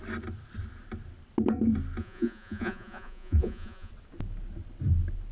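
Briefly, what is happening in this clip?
Knocks and thumps on a boat, with low rumbling handling noise.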